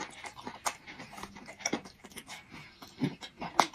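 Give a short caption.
Close-miked chewing: a mouth eating food held in the fingers, making irregular wet clicks and smacks.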